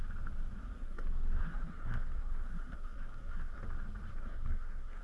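Steady low rumble of wind and water around a small fishing boat, with a faint steady hum underneath and a few scattered faint clicks.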